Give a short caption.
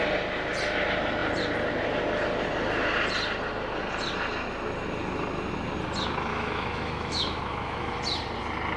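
Police helicopter flying overhead, its rotor and turbine giving a steady drone and rush.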